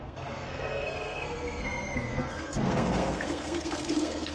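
Toilet flushing: a sudden loud rush of water into the bowl about two and a half seconds in, fading over the next second or so. A loud rush is already dying away at the very start.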